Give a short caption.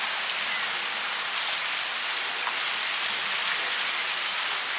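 Steady hiss of moving water on a river's surface, even and unbroken.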